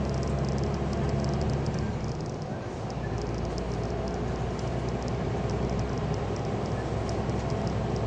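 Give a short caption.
Scania G410 lorry's 13-litre inline-six diesel running under way at night, heard from inside the cab as a steady engine hum with road and cab noise.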